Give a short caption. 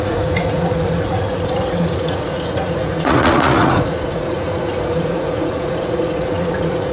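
Mashed masala paste sizzling and bubbling in hot ghee in a wok.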